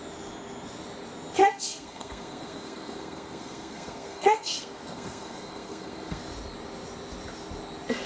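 Speech only: a voice calling "Catch!" three times, about three seconds apart, over a faint steady room hum.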